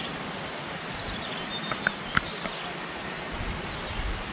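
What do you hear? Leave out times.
Steady high-pitched chorus of insects in a tropical forest, with birds chirping and warbling at intervals over it.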